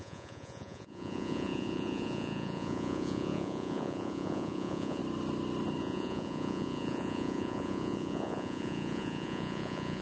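Motorcycle engine running at a steady speed while riding. It becomes louder and steadier about a second in.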